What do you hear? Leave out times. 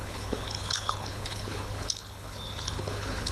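Close-miked chewing, lip smacks and mouth clicks of people eating rice with fish and chicken curry by hand, in many short irregular sharp sounds. A steady low hum runs underneath.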